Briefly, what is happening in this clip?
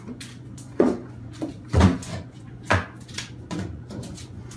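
Repeated irregular knocks and clatters as a large plastic candy-cane decoration, held crosswise in a dog's mouth, bangs against the bars of a pet gate, with a low steady hum underneath.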